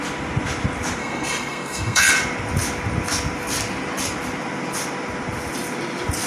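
Light household clatter: one sharp knock with a short ring about two seconds in, and scattered faint clicks, over a steady hiss with a faint hum.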